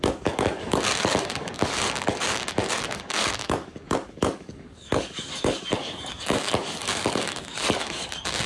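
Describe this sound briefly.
Aerial fireworks going off: many sharp, irregular bangs in quick clusters, each trailing a short crackle of sparks.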